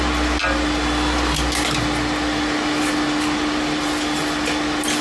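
A few light clicks and knocks of dry twigs being handled and laid on sand in a glass terrarium, over a steady low hum.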